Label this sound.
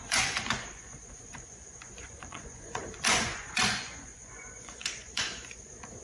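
rice cooker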